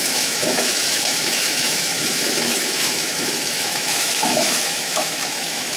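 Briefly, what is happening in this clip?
Chopped onions sizzling in hot oil in a clay pot, stirred with a wooden spatula that now and then knocks sharply against the pot.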